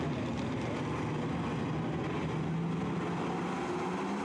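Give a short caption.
A pack of dirt-track race trucks going by together, many engines running loud at once, their pitch rising and falling as they drive through the turn.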